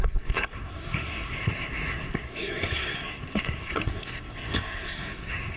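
Thumps and knocks on a small fishing boat's deck: a few heavy thumps right at the start, then scattered light knocks over low wind and water noise.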